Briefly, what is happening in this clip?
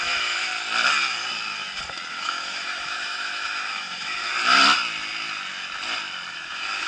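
Kawasaki KX250F's single-cylinder four-stroke engine revving up and down over and over as the dirt bike is ridden hard, heard from a rider-mounted camera.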